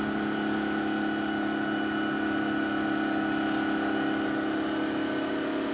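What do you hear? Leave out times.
Water-cooled bridge saw's blade running through a granite slab: a steady motor hum with several constant tones over a wash of noise.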